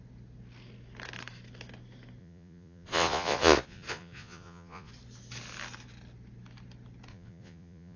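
Orange tape seal on a plastic oden takeaway container being torn off: a short, loud tearing rip about three and a half seconds in. Softer plastic rustling comes before and after it as the lid is handled.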